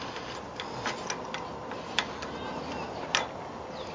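A handful of light clicks and taps at uneven spacing, from small carburetor linkage parts and tools being handled on a riding mower's engine. The sharpest click comes about a second before the end.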